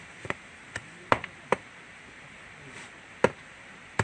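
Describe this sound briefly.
A large kitchen knife chopping up a boiled Muscovy duck.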